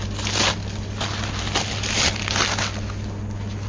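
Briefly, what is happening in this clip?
Handling noise close to the microphone: scattered scrapes and crackling rustles.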